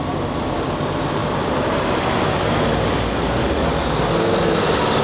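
Cars and vans driving past close by, engines running; the sound grows louder about four seconds in as a van approaches.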